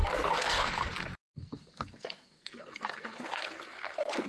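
Kayak paddle strokes in calm water: the blades dip, pull and splash, with water dripping off them. About one and a half seconds in, the sound cuts out briefly, then softer paddle strokes follow.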